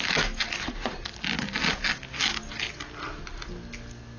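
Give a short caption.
A chef's knife sawing through an air-fried pork knuckle on a wooden cutting board, with the skin and meat giving rough, crackly tearing and scraping strokes.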